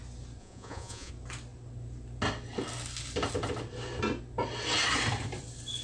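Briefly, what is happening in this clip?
Kitchen utensils and dishes clattering: light knocks, clinks and scrapes of a spoon and bowl.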